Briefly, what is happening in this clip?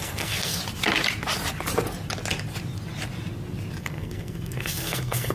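Paper and card packaging from an iPad box being handled: the documentation sleeve slid open and the guide card and Apple stickers pulled out and shuffled, in irregular rustles and crinkles with light taps.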